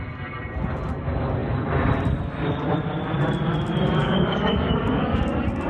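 A-10C Thunderbolt II's twin TF34 turbofan engines whining as the jet passes by, louder through the middle, the pitch of the whine falling as it goes past.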